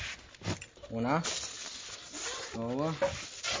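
Stiff cardboard sheets being lifted and slid off a stack one after another, a dry scraping hiss lasting about two seconds, after a short knock at the start.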